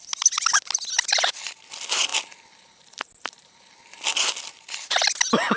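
Mountain bike riding over a dry dirt and gravel trail: tyres crunching and reeds brushing against the rider, in irregular bursts with sharp clicks. It goes briefly quiet about halfway through.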